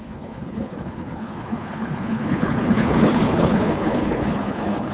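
Fast-flowing muddy floodwater of the Draa river rushing past, a continuous noise that swells to its loudest about halfway through, over a steady low hum.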